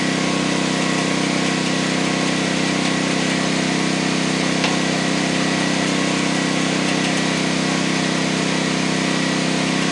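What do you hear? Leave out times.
A small engine running steadily at constant speed, with a few faint knocks here and there.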